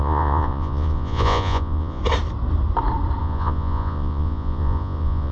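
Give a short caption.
Netherland Dwarf rabbit scraping and nibbling at a corrugated cardboard scratcher, muffled by the camera case.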